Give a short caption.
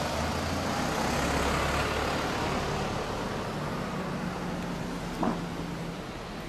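Street traffic passing.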